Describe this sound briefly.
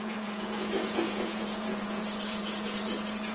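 Wire-feed (MIG) welder arc crackling continuously as weld is laid onto a truck door's thin, rusty sheet steel.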